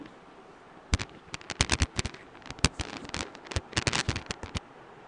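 Irregular clicks and clacks from handling the opened laptop's plastic chassis and metal parts, coming in a quick, uneven cluster from about one to four and a half seconds in.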